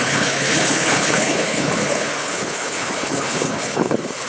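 Jeep Cherokee XJ engine running hard at steady high revs as the SUV pushes through mud and up a steep slope, with wind on the microphone. The engine note fades after about two seconds as the vehicle climbs away.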